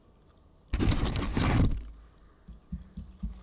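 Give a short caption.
Close-up chewing of a mouthful of burger.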